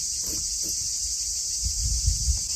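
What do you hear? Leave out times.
A steady chorus of crickets chirping, the loudest sound throughout.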